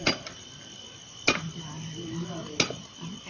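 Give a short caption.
Machete chopping cassava stems into planting cuttings on a wooden block.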